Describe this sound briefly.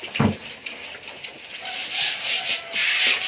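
Piglets feeding from a rubber feeder ring of dry feed: quick, repeated scraping and munching as their snouts root through the feed.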